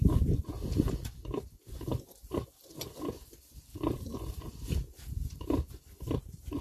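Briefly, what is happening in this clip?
Oxford Sandy and Black sow grunting over and over in short, low grunts while her piglets suckle: the nursing grunts a sow makes during a feed.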